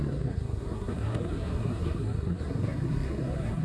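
Yamaha NMAX 155 scooter's single-cylinder engine running steadily while riding, through an aftermarket RS8 exhaust pipe.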